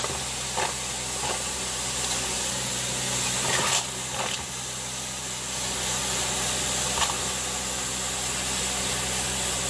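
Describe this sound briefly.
Mathieu MC110 compact street sweeper running with a steady low hum from its engine and suction fan, while its rotating side brushes and suction nozzle take up plastic cups, bottles and paper litter with frequent clatters and knocks.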